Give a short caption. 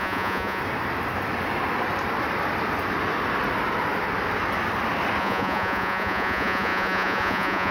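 Steady hiss of heavy rain pouring onto wet pavement and parked cars.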